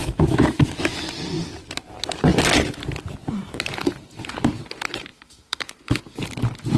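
Plastic dog-treat packets crinkling and rustling as they are handled. Irregular clicks and knocks come from the containers being moved, the sharpest about two and a half seconds in.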